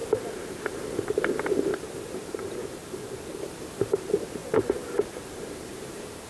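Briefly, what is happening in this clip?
Footsteps and rustling of a person walking over a pine-forest floor, with scattered sharp clicks and snaps.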